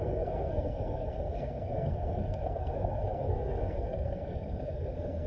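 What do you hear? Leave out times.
Muffled underwater rush and gurgle of air bubbles streaming from divers' breathing gear and air-fed dive helmets.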